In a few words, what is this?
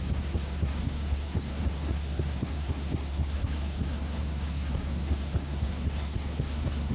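electrical hum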